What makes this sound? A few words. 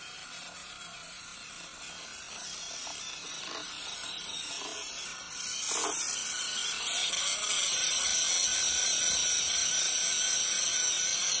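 RC car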